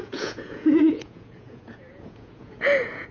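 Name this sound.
human voice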